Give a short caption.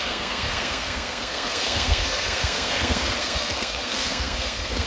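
Hot butter-and-flour halva mixture in a large metal basin over coals, hissing and sizzling as liquid boils in it while a wooden spoon stirs.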